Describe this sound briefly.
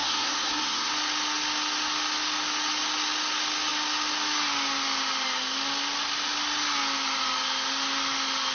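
Black & Decker corded drill running steadily with a foam polishing pad, polishing an epoxy resin piece with abrasive paste. The motor's pitch sags several times and recovers as the piece is pressed against the pad.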